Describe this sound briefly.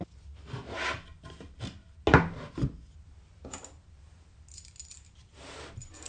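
Small metal parts clinking and tapping on a plywood board: bolts being fitted and turned with a hex key, with scattered knocks of metal and wood being handled. The clicks come irregularly, several with a bright metallic ring.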